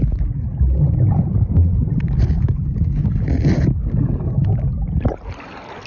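Underwater noise picked up by a submerged phone microphone as it is moved about: a heavy, muffled low rumble with scattered knocks. Near the end the phone breaks the surface and the rumble drops away suddenly.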